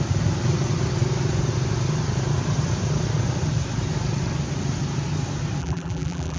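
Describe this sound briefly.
Steady low rumble of background noise.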